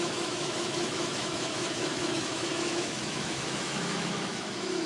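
1943 Dodge WC-52 weapons carrier's flathead inline-six engine idling. Its note wavers about three seconds in, then steadies again.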